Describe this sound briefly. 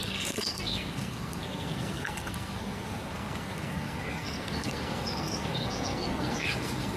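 Birds singing outdoors.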